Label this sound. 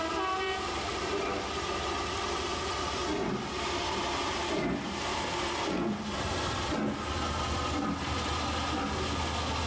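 steam locomotive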